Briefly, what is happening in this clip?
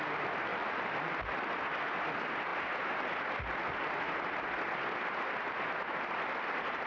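A large audience clapping steadily, with sustained applause that does not let up.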